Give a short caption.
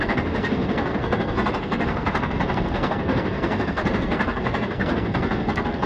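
Steam-hauled train running at speed, heard at an open carriage window as a loud steady rush of wind and wheel noise. Through it runs a dense, rapid clicking: char thrown out of the smokebox of 70013, a BR Standard 'Britannia' 4-6-2, striking the camera.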